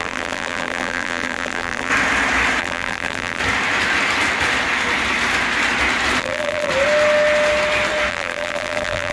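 Model trains running on a layout, giving a steady rolling rumble and hiss. About two-thirds of the way in a locomotive sounds a long single-pitched signal tone, broken twice briefly.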